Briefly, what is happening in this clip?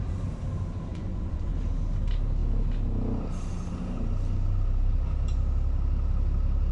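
Alexander Dennis Trident 2 Enviro400 double-decker bus on the move, heard from inside the passenger saloon.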